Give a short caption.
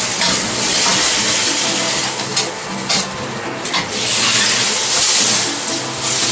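Pork steaks sizzling as they sear in fat in a hot wok, a steady frying hiss.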